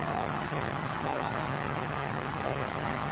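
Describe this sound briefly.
Indistinct, distant voices of ultimate frisbee players calling out on the field, over a steady rushing background noise.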